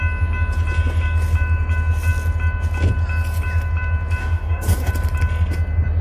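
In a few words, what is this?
crossing bell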